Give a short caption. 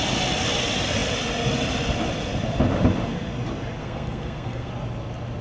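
City street traffic.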